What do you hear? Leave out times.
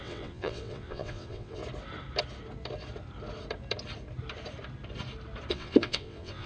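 Small irregular plastic clicks and ticks as a plastic fastener is turned and worked off a threaded stud by hand behind a car tail light.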